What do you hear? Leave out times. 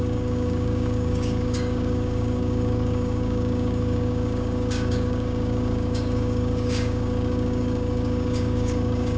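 John Deere 675B skid steer's diesel engine running at a steady, unchanging speed.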